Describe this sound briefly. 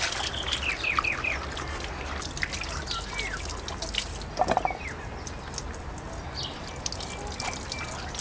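Water trickling steadily, with short bird chirps now and then.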